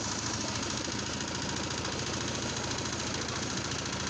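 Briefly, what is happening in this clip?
Mini screw press for palm oil running steadily under load, its screw and drive pressing palm fruit mash, with a dense, even mechanical clatter.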